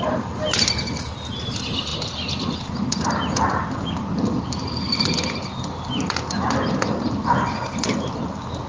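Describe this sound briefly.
Songbirds singing in repeated short phrases over a low rush of wind, with sharp, irregular pops and cracks scattered throughout.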